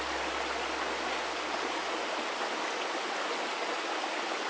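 A mountain stream rushing steadily over rocks: a continuous even wash of water noise.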